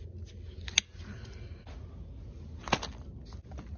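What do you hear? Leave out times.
Scissors snipping eggplant stems.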